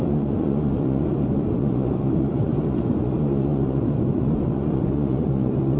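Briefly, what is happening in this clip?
Steady, even cabin noise of a jet airliner in flight, heard from a window seat over the wing: engine and airflow noise with no change in pitch or level.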